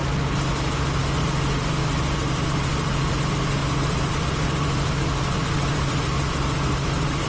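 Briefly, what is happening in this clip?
Helicopter in flight: its engine and rotors make a loud, unbroken drone with a strong low hum under a constant rush.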